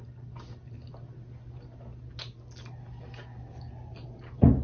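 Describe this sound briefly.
Close-up chewing and mouth clicks of a person eating soft, sticky steamed rice cakes (kutsinta and puto), over a low steady hum.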